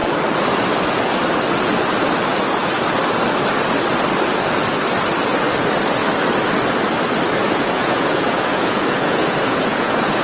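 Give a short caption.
Mountain stream rushing through boulder rapids: a steady, even rush of water.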